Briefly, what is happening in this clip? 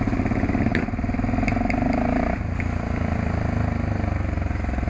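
Yamaha XT660X's single-cylinder four-stroke engine and exhaust running as the bike is ridden, heard from the rider's helmet camera.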